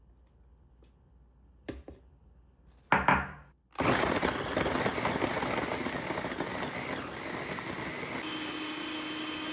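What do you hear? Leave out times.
Small food processor blending frozen coconut chunks and banana with coconut milk: after a short loud knock.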